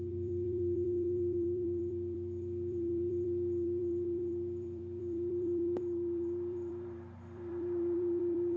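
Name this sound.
singing bowl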